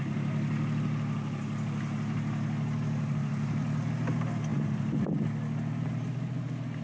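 Jeep Cherokee engine running at low, steady revs as the off-roader crawls slowly over rough dirt, with a sharp thump about four and a half seconds in and a few smaller knocks near the end.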